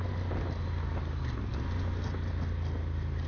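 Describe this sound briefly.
Yamaha Super Ténéré's parallel-twin engine running at highway speed through a Mivv Speed Edge slip-on exhaust: a steady low drone whose pitch drifts slowly.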